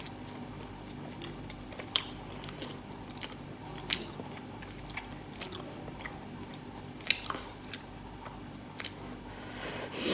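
Close-up mouth sounds of a person chewing food, with scattered faint wet clicks and smacks, and one louder sound lasting about half a second near the end.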